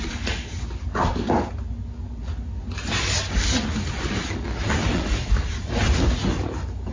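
Two sharp joint pops in quick succession about a second in, from a leg being swung and rotated, amid the rustle of clothing and bare limbs shifting on a rubber yoga mat.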